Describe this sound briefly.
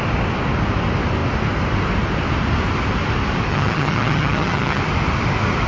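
Waterfall water rushing: a steady, even noise that holds level throughout.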